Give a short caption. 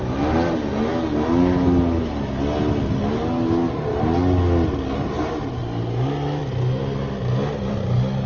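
Desert Aircraft DA-120 twin-cylinder two-stroke gasoline engine on a large radio-controlled aerobatic plane, running through canister mufflers, its pitch rising and falling again and again with throttle changes and passes during aerobatics.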